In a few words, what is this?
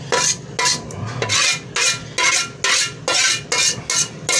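spoon and pan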